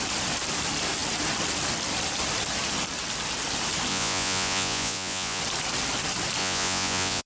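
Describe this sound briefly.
Heavy rain falling steadily, a dense even hiss of drops on leaves, stone and puddles.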